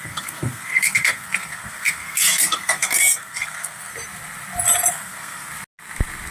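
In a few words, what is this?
spoon in pan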